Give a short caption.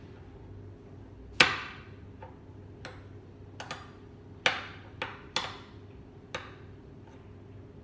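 Metal spoon clinking against a small ceramic bowl while stirring and pressing tamarind pulp in hot water: irregular sharp clinks, about twenty in all.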